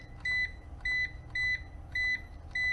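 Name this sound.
inverter beeper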